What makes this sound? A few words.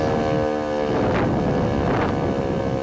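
tornado siren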